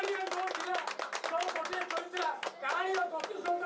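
People clapping, a rapid, uneven run of hand claps, with several voices talking loudly over it.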